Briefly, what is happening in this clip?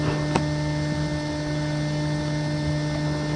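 Steady low electrical hum, with a few faint clicks now and then.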